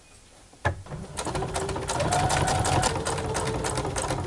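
Electric domestic sewing machine starting with a sharp click about half a second in, then stitching a seam at a steady speed, the needle ticking rapidly over the motor's whine. It slows near the end.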